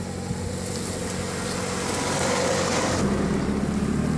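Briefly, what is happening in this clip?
Toyota Raum XZ10 hatchback driving along a dirt track, with engine and tyre noise.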